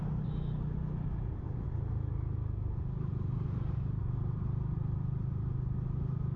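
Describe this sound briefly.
Yamaha MT-15's single-cylinder engine running steadily at riding speed.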